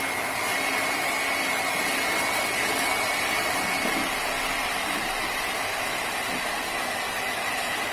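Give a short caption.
Electric hand mixer beating Dream Whip powder and cold milk in a steel bowl.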